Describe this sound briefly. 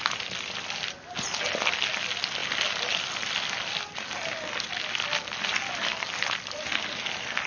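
A rubber-gloved hand mixing wet kimchi seasoning with shredded radish in a stainless steel bowl: continuous wet, crackly mixing.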